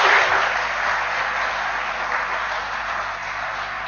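Audience applauding, loudest at first and gradually dying down.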